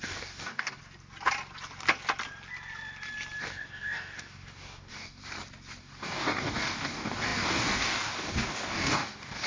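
Bare feet treading a wet cob mix of clay, sand and water on a plastic tarp, with scattered soft squelches and clicks. About six seconds in, a louder rustling and scraping starts as the tarp is pulled over the pile to turn the mix.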